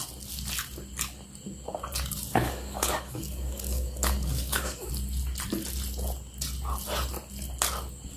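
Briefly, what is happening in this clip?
Close-miked eating by hand: rice mixed with watery potato dal worked between the fingers on the plate, and mouthfuls chewed with a quick, irregular run of short wet mouth clicks.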